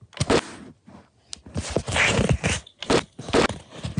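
Handling noise of a Lego-brick model rifle: plastic bricks clicking and scraping as the fire selector is moved and the model is turned in the hand. There are several short scrapes and knocks, the longest and loudest about two seconds in.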